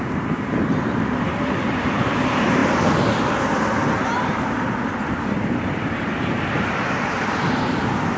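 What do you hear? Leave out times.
Jet engines of a Boeing 777-300ER spooling up to takeoff thrust, as the airliner accelerates down the runway.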